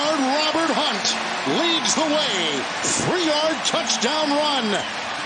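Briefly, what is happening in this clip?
NFL television broadcast audio at a lower volume: a commentator talking over steady stadium crowd noise after a touchdown.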